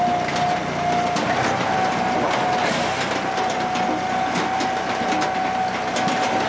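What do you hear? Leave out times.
Brute Force 16-24 firewood processor running under load: its engine and hydraulics hold a steady whine while logs knock and clatter through the machine as they are fed and split.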